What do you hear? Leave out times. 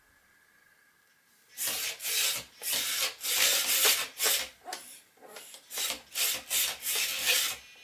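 Tiny gear motors of a 75 g two-wheel-drive fleaweight robot driving in short stop-start bursts across a wooden tabletop, the wheels and chassis scrubbing on the wood.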